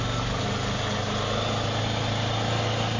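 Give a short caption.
Side-by-side UTV engine running steadily as the vehicle drives along a dirt trail, heard from inside the cab.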